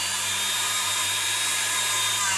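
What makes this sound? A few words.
rotary tool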